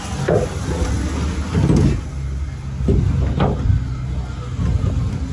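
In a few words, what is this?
vacuum cleaner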